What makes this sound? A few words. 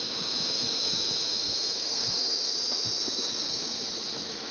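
insects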